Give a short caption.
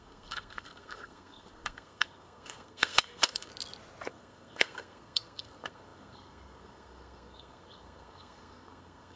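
Sharp plastic and metal clicks and clacks from a Ramset hammer-fired nail tool being handled and readied, its barrel worked by hand.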